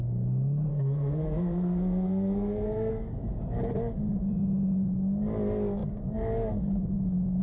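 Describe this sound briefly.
Subaru WRX STI's turbocharged flat-four engine, heard from inside the cabin, driven hard on an autocross course.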